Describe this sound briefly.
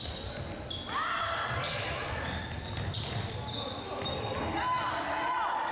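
Basketball game in a gymnasium: a ball bouncing on the hardwood court amid shouting from players and spectators, echoing in the large hall.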